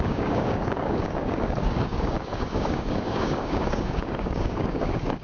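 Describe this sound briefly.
Strong wind buffeting the microphone: a loud, steady rush of noise.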